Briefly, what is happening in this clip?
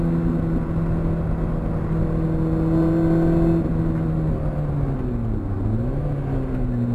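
Supercharged Vauxhall VX220's four-cylinder engine heard from inside the cabin under hard driving.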